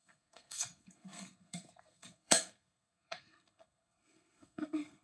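Small close-up handling noises: a run of sharp clicks and soft knocks, the sharpest about two and a half seconds in.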